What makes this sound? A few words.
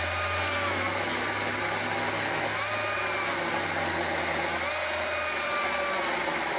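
chainsaw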